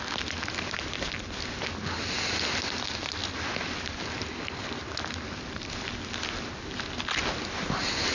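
Hands handling a dead game bird, breaking its wings and pulling at feathers and skin: a scatter of small clicks, crackles and tearing sounds, with one loud sharp crack about six and a half seconds in.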